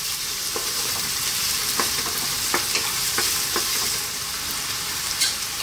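Onions, garlic and olives sizzling in olive oil in a wok, with a steady hiss. A wooden spatula scrapes and taps the pan over the first few seconds, then the stirring stops and only the sizzle goes on.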